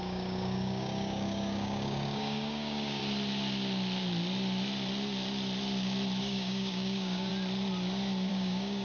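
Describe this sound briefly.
Turbocharged diesel pulling truck running hard under load down the track.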